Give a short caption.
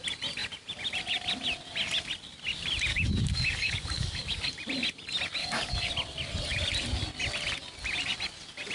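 A crowd of ducklings peeping constantly in high, rapid chirps as they swim in a tub of water.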